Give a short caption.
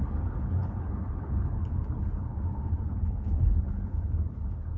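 Road and engine noise of a 2024 Toyota RAV4 Limited on the move: a steady low rumble of tyres and its 2.5-litre four-cylinder.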